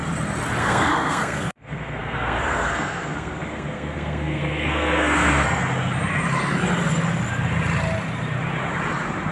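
Road traffic close by: motorcycles and cars passing with a steady engine hum. The sound cuts out for an instant about one and a half seconds in.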